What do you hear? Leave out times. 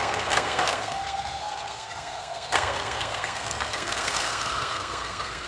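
Battery-powered Plarail toy trains and station mechanism running: a steady whir from the motor and the wheels on plastic track, with sharp plastic clicks and clacks several times.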